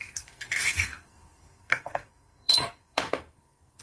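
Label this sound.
mixing bowl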